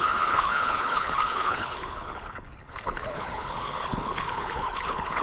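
Axial SCX10 scale RC crawler's electric motor and gearbox whining, the pitch wavering with throttle and load, as its tyres slosh through shallow creek water. The sound briefly drops out about two and a half seconds in and then resumes a little lower.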